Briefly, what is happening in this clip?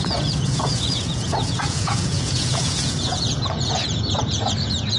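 A hen clucking in short repeated calls while her chicks peep high and continuously around her.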